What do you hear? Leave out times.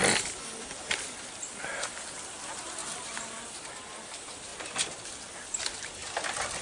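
Caged quail chirping and calling, with scattered thumps and knocks through the stretch.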